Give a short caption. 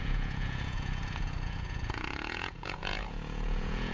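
Motocross dirt bike engines running and revving again and again, with the pitch rising and falling throughout.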